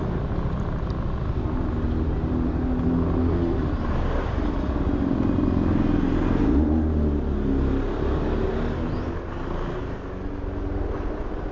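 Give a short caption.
Kymco Xciting S400i scooter's single-cylinder engine running at low speed, its pitch rising and falling with the throttle, over steady road and wind noise.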